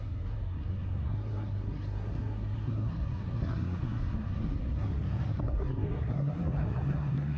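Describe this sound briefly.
ATV engine running with a steady low hum as the vehicle moves slowly.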